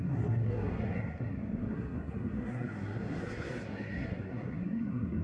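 Double-stack intermodal well cars rolling past at speed: a steady rumble of steel wheels on the rails.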